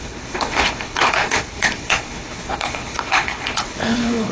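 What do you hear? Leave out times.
Small craft supplies (a wooden-handled stamp, ink pads) being handled and set down on a plastic cutting mat beside a clear vinyl pouch.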